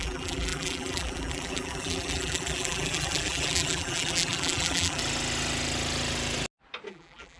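Two-stage snowblower engine running steadily, with a brief sharp hiss right at the start. About six and a half seconds in it cuts off suddenly, leaving a few light knocks and clicks.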